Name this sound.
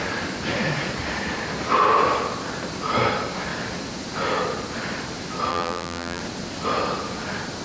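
breathing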